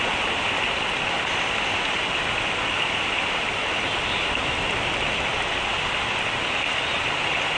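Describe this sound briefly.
Steady, even hiss of outdoor ambience picked up by the nest camera's microphone, with a few faint scattered ticks.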